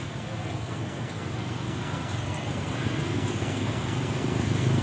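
Steady low engine rumble, growing slightly louder toward the end.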